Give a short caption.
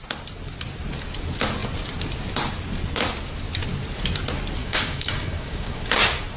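Wood fire crackling.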